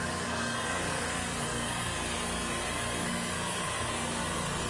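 Semi-hermetic reciprocating compressors on a supermarket low-temperature refrigeration rack running with a loud, steady mechanical hum.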